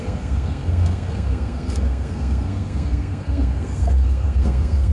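Low, uneven rumble of city street traffic under an elevated subway structure, heard from a car stopped in traffic.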